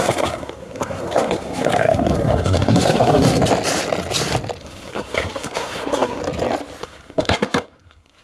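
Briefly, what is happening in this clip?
Skateboard wheels rolling on pavement.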